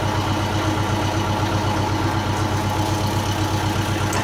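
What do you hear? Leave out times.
T-25 tractor's two-cylinder air-cooled diesel idling steadily, running evenly on a freshly changed fine fuel filter.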